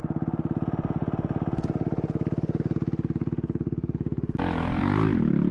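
Motocross bike's single-cylinder engine running with a fast, even pulse, then revved up suddenly about four and a half seconds in and held at a louder, higher note.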